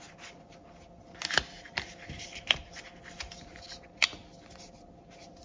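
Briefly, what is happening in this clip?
A smartphone being handled and fitted into a snug protective case: sharp plastic clicks and short scraping rubs as the case is pressed on over the phone's edges.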